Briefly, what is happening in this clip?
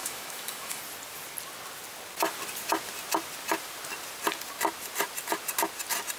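Cleaver chopping red chillies on a wooden board.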